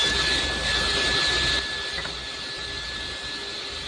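Table saw ripping a thin trim cut through a glued-up strip of hardwoods; the cut ends suddenly about two seconds in, and the blade then spins freely with a steady high whine.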